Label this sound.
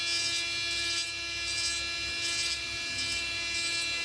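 rotary tool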